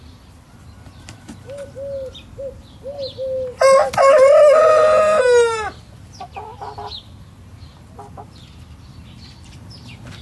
Soundscapes > Nature
Corfu - Cockrel in the Morning, Pigeons, Nature
Field-recording made in Corfu on an iPhone SE in the summer of 2025.